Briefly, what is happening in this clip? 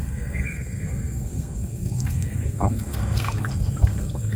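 Water sloshing and lapping around two people wading waist-deep in floodwater as they work a gill net, with a few faint spoken words.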